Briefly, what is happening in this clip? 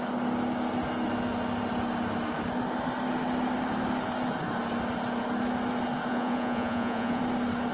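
Komatsu hydraulic excavator's diesel engine running steadily at a constant pitch while the machine works.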